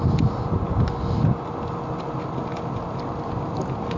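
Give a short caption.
Cat eating from a plastic dish: a scatter of small sharp clicks from its chewing.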